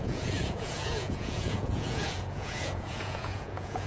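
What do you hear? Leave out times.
Carbon fishing pole rubbing and scraping as it is handled and slid back over the pole roller.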